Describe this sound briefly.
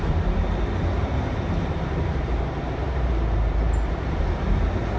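A bus's natural-gas Cummins Westport B Gas Plus engine and Allison transmission heard from inside.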